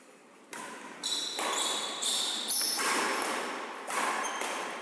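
Badminton rally on a wooden indoor court: after a quiet start, a quick series of sharp racket-on-shuttlecock hits and shoe squeaks, ringing in the hall's echo.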